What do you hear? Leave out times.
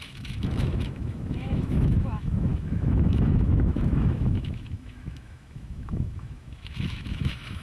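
Strong wind buffeting the microphone.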